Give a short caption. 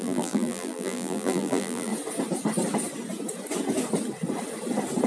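Indian Railways passenger coach running at speed, its wheels rumbling on the rails with a steady run of clicks and clatters over the rail joints, heard from the open doorway.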